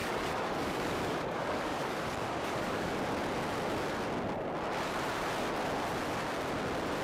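Loud wind noise from the airflow of paraglider flight buffeting the camera microphone, a steady rushing with gusty swells.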